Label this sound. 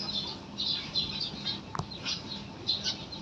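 rooster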